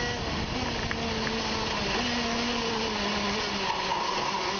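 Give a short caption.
KZ2 125cc two-stroke gearbox kart engine at racing speed, revs dropping into the corners and climbing in steps through the gears on the straights, heard from the kart itself.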